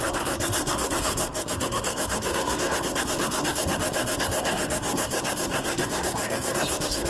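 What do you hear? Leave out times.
A pencil shading back and forth on lined notebook paper, in a long unbroken run of quick, even rubbing strokes as the brown is filled in.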